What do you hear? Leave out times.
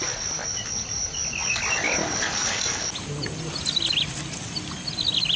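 Outdoor insect ambience: a steady high shrill from insects.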